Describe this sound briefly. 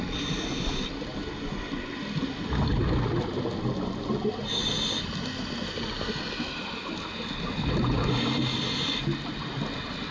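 Scuba diver breathing through a regulator underwater.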